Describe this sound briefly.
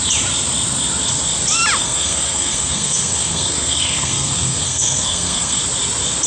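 Woodland insect chorus: a steady high buzz and a lower, rapidly pulsing trill.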